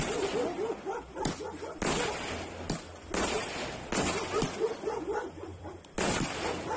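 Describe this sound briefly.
A 49-shot consumer fireworks cake firing shot after shot.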